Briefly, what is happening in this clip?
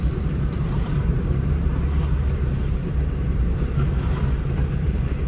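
Car driving on the road, a steady low rumble of engine and road noise.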